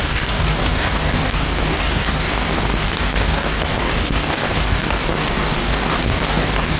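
Steady hiss with faint low hum and scattered sharp crackling clicks: the surface noise of an old film soundtrack, with no other sound on it.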